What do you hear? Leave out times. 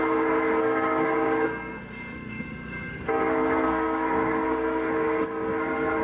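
Diesel locomotive air horn on a BNSF GE ES44C4 sounding the grade-crossing signal: two long blasts, a short one.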